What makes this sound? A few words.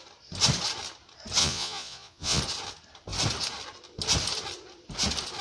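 trampoline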